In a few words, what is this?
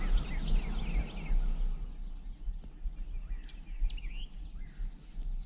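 turkey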